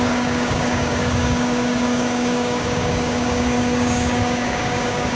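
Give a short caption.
Slovenian Railways Siemens Desiro electric multiple unit pulling in and braking to a stop.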